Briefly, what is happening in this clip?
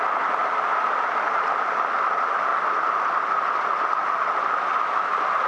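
Small waterfall tumbling over rocks: a steady rush of falling water.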